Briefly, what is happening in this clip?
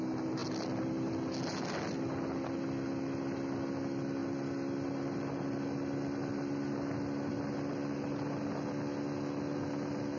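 Hero Splendor Plus motorcycle's 97cc single-cylinder four-stroke engine accelerating hard through the gears.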